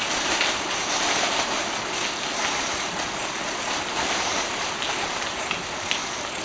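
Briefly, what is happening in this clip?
Bicycle rolling along a packed greenway path through a tunnel: steady tyre and riding noise with a few small clicks and rattles from the bike.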